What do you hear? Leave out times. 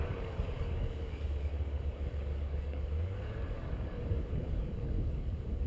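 Snowmobile engines.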